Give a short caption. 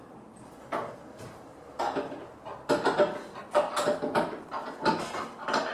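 Irregular knocks and clatter of hard objects from a fitter working on new kitchen cabinets.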